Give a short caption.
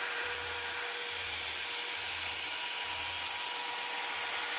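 Corded electric drill with a rotary brush attachment scrubbing a carpet floor mat.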